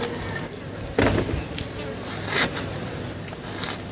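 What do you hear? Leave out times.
Bottle gourd being sliced against a curved floor-mounted blade (bonti).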